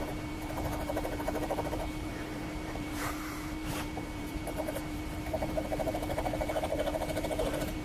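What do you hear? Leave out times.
Fountain pen nib scratching across paper in quick hatching strokes, in runs of rapid scratches separated by short pauses. A faint steady hum runs underneath.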